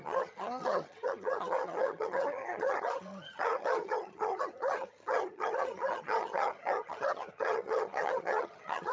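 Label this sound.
dog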